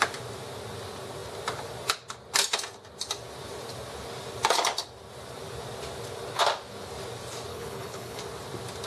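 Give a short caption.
Irregular plastic clicks and clacks from the front control-panel housing of an HP Officejet R80 printer as it is worked loose with a small tool, a few of them louder snaps, over a steady low hum.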